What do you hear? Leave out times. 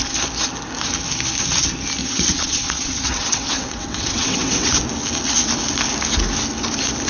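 Rustling and crinkling of glossy cord yarn pulled through stitches with a metal crochet hook, single crochet stitches worked one after another. It goes on steadily with many small scratchy ticks.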